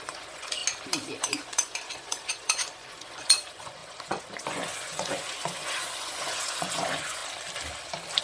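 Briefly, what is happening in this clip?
Chicken frying in a pan while yogurt is spooned in: a metal spoon clicks and scrapes against the bowl and pan over the sizzle.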